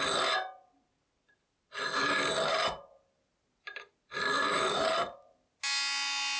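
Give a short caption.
A hand file pushed across the steel shaft of an old chisel clamped in a vise.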